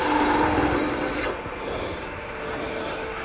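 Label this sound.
wood lathe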